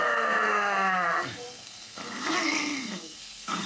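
A small dog howling: one long cry that falls in pitch, then two shorter cries.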